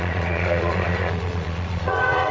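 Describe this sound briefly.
Intermodal freight train rolling past.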